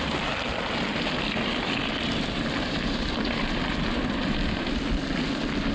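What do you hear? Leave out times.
Steady rushing noise of a mountain bike being ridden over a muddy forest trail: tyres rolling through mud, with wind, and no break or single loud event.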